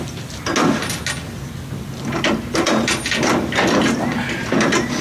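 Irregular knocks and clatters, the loudest about a second in, from the antenna element being handled up onto the scissor lift.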